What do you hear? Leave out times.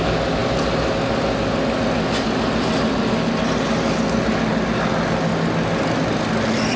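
Reading & Northern CF7 and SW8 diesel locomotives passing close by under load, hauling a heavy train of loaded covered hoppers. Their engines give a steady drone, with a few sharp clicks over it.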